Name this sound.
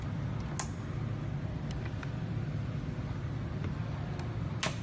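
click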